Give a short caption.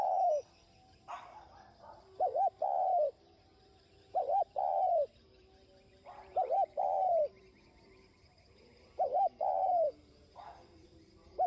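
Spotted dove cooing.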